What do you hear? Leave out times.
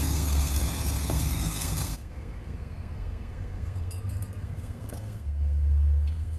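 Small steel saucepan of sugar syrup with lemon peels at a rolling boil.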